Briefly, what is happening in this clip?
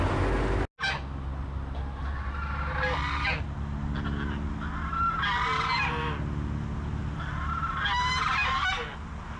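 Chinese geese honking a territorial warning.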